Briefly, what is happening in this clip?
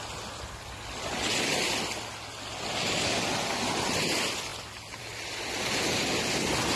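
Sea waves washing in.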